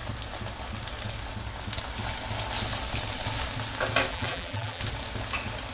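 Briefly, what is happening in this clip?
Breadcrumb-coated paneer sticks deep-frying in hot oil in a kadhai: a steady sizzle full of small crackles.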